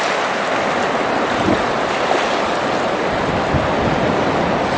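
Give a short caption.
Ocean surf washing on the shore, with wind buffeting the microphone.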